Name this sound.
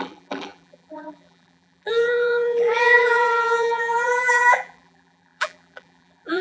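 woman's voice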